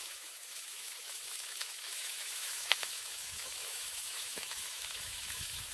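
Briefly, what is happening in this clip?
Shrimp frying in oil in a pan over an open wood campfire.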